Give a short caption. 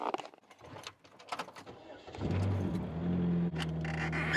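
A few clicks and knocks.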